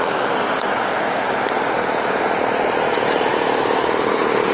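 Small petrol engine of a radio-controlled model plane, a Jodel Robin with a 30cc gas engine, running steadily on its landing approach and growing louder as it comes closer. A single sharp click just under a second in.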